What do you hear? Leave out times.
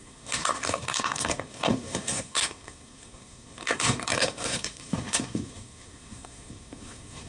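Plastic and cardboard toy packaging crinkling and crackling in short irregular bursts as it is handled and pulled apart.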